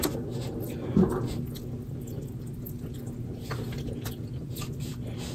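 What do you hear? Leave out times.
A person eating close to the microphone: chewing, with scattered small clicks of a metal spoon and fork against a plate and plastic food tubs, over a low steady hum.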